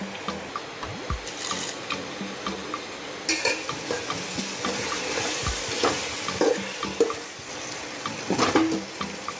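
A metal spoon stirring and scraping spiced chicken pieces in an aluminium pot, with clinks against the pot's side that grow louder and more frequent in the second half.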